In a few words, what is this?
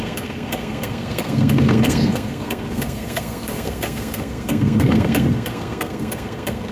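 windscreen wipers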